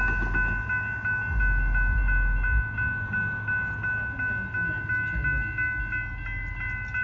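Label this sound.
crossing bell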